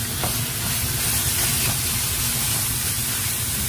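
Ground pork and onion sizzling as they fry in a pan: a steady hiss with a low hum underneath and a few faint clicks.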